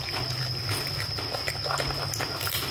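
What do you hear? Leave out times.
Baby macaques biting and chewing pieces of raw gourd: faint scattered crunches and clicks.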